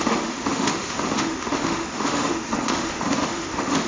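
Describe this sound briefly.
Spoked potter's wheel spinning under a pot being thrown, with a steady hum and a regular clacking.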